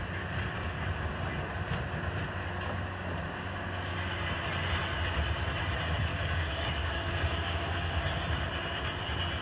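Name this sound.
skid steer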